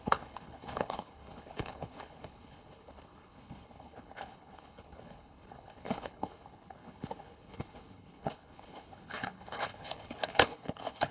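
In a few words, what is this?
plastic wrap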